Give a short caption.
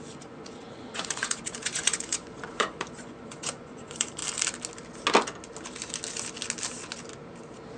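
Foil trading-card pack wrappers crinkling and tearing as packs are opened by hand, in irregular bursts of crackles.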